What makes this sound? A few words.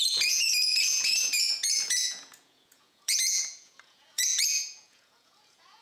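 parrot chick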